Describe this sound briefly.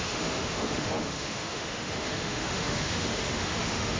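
Dodge Challenger SRT Hellcat's supercharged 6.2-litre Hemi V8 running on a chassis dyno, its rear wheels driving the rollers.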